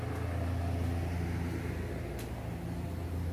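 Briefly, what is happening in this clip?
Steady low machine hum of workshop equipment.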